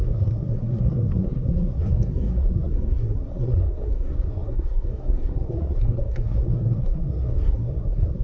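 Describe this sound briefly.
Steady low rumble of wind on a small action camera's microphone, rising and falling a little, with a few faint high ticks.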